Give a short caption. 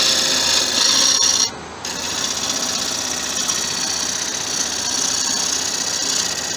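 Bowl gouge cutting the outside of a spinning acacia bowl blank on a Laguna 1836 lathe running at about 950 rpm.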